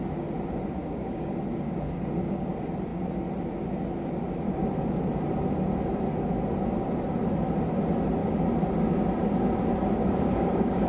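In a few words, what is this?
jet engine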